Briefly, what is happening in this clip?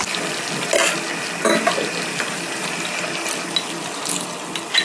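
Pot of mung bean porridge bubbling on the hob, with a few sharp clinks against the pot.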